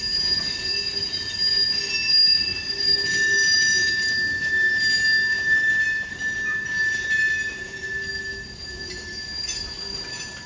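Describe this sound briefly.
Freight car wheels squealing as a long train of tank cars and covered hoppers rounds a tight curve, several steady high-pitched squeals over the rumble of the rolling train.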